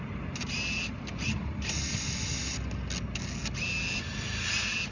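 Motorised banknote acceptor in a self-service fuel pump's cash terminal whirring in short stop-start bursts with a thin whine as it runs a 20-euro note through. This is the machine handling a note that it rejects.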